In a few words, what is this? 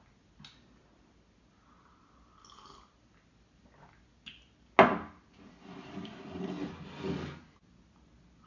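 spoon and mug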